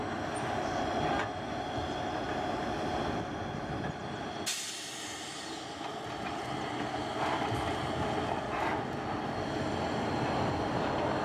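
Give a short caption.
Self-propelled maintenance-of-way train working on the track: its engine runs steadily, with a steady high whine and scattered clicks and clanks from the wheels and cars.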